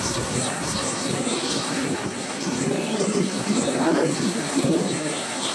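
Outdoor pond ambience: a very high chirp repeating evenly about three times a second, with scattered short high calls, and a few low rushing swells around the middle.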